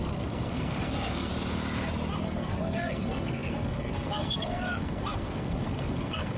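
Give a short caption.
A pack of motorcycle engines running close together, with men's shouts and calls rising over them again and again.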